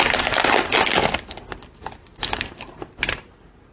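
Foil wrapper of a basketball trading-card pack crinkling as it is opened by hand: a dense crackle for about a second and a half, then a few short rustles near the end.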